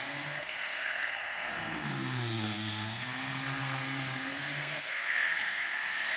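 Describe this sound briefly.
Angle grinder with a cutting disc cutting through a lifeboat's glass-fibre (GRP) hull, running steadily with a wavering whine as the disc bites.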